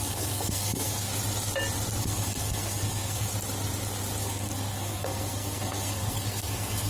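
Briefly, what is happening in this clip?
Onions, green chillies and chilli flakes sizzling as they are stir-fried in a nonstick wok, with the spatula clicking and scraping against the pan.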